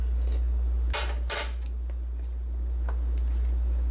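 Two quick clatters of a kitchen utensil against cookware about a second in, then a lighter tap, over a steady low hum.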